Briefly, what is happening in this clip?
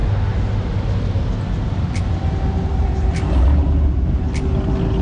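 Steady low rumble of motor vehicles running.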